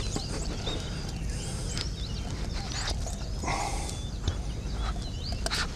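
Small birds chirping and twittering over a steady low rumble of wind on the microphone, with a few short clicks and a brief rustle about four seconds in.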